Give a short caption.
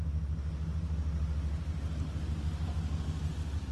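Vehicle engines running at low speed on a wet road, a steady low hum.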